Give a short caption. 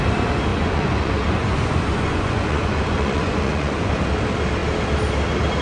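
Busy city-street traffic: a steady low rumble of buses and cars driving past.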